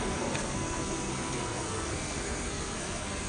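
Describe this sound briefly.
Steady hiss and hum of room noise.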